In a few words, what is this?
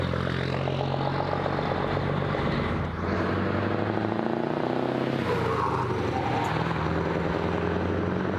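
truck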